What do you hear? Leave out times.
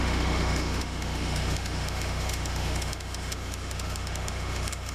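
Stick (shielded metal arc) welding on steel: the electrode's arc crackles and hisses steadily over a steady low hum.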